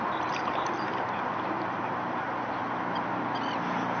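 Lake water sloshing around a weigh sling as a common carp is lowered and released, with waterfowl calling.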